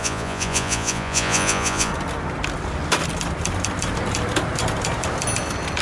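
Typewriter keys clacking in quick, irregular strokes, about five a second, over a steady low city hum.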